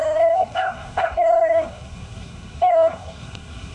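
Hunting beagle baying: four loud, level howls, two long and two short, each dropping in pitch as it ends. The last comes about three seconds in.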